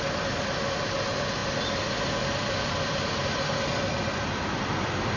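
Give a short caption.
A car engine runs steadily with a general traffic hum.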